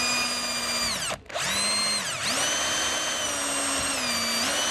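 Electric drill turning a small diamond grinding point at slow speed, recutting the eroded float needle-valve seat of a GE Monitor Top refrigerator's float chamber to stop the valve bypassing. The motor whine stops briefly about one and a half seconds in, then starts again and runs on, sagging in speed twice and picking back up.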